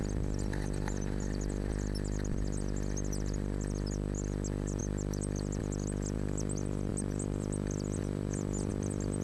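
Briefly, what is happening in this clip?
Rapid high cheeping, typical of young Eurasian blue tit nestlings begging, over a louder steady low hum.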